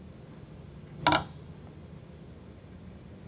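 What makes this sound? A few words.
coffee grinder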